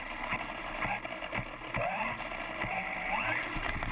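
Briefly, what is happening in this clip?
Electric RC short-course trucks (Traxxas Slash 4x4) running, their motors and gears whining in overlapping pitches that rise and fall as they accelerate and slow.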